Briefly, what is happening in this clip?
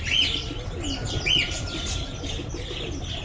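A mix of aviary birds.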